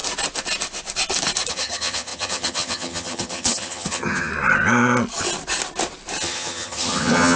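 A folding knife blade slitting and scraping along the packing tape on a cardboard box's seam, a fast run of rough scratches and ticks.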